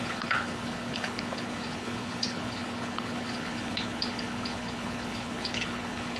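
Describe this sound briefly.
Wopet stainless steel pet water fountain running quietly under a faint steady hum, with irregular soft ticks and little splashes of water as cats paw at and lap from its stream.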